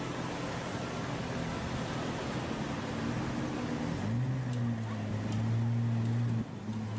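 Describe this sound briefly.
A Pagani Zonda's V12 engine runs steadily at low revs.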